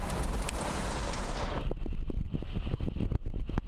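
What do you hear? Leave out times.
Intake and engine sound of a 2001 Chevrolet Blazer's 4.3-litre V6, fitted with a Spectre aftermarket intake. It is revved.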